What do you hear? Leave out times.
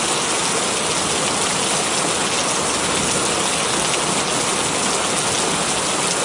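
Steady rain falling: an even, unbroken hiss of drops that neither swells nor fades.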